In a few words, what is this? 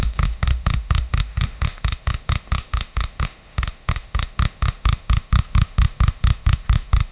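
tapping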